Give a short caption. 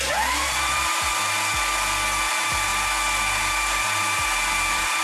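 Starter motor cranking a 454 big-block Chevy V8 with its spark plugs out, so it spins over freely with no compression.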